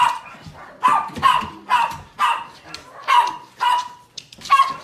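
A vizsla-Labrador mix dog barking and yelping excitedly in a quick series of short, high calls, about two a second, as it greets its returning owners.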